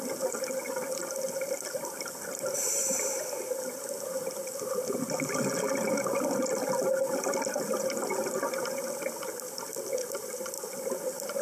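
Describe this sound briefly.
A scuba diver breathing through a regulator underwater: a short hiss with each inhalation.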